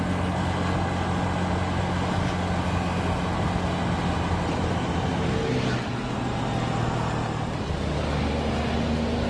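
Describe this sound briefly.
A small 100 cc Honda scooter engine runs at a steady cruise under road and wind rush.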